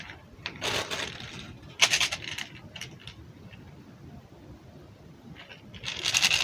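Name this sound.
handling noise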